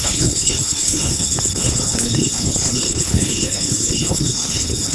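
Crickets chirping in a steady, regular rhythm of about two chirps a second over a continuous high insect drone, with faint low crackles underneath.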